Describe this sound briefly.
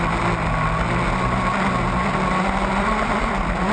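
The HPR CT04 radio-controlled racing catamaran's motor runs at speed, heard from on board. Its note holds fairly steady with small dips and rises, over a constant rush of water and wind.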